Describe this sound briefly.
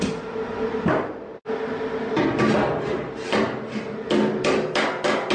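Hammer and dolly striking a thin sheet-metal body panel: a couple of single knocks.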